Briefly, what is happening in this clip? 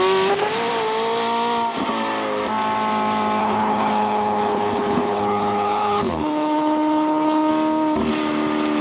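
McLaren 720S twin-turbo V8 through a non-valved titanium double X-pipe exhaust with free-flow downpipes, heard close up from a bumper-mounted camera while driving. The engine note climbs and falls repeatedly, jumping in pitch at each gear change.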